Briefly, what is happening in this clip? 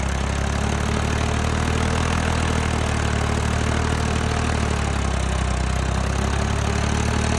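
Massey Ferguson 246 tractor's diesel engine running.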